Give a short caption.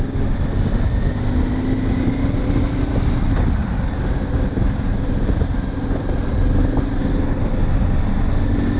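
Motorcycle ridden at road speed: heavy wind noise on the microphone over the engine's steady drone.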